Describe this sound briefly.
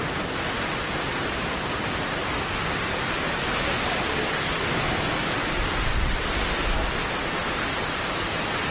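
Torrential rain pouring down in a steady, dense hiss.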